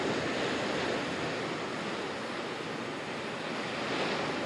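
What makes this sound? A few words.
rain and wind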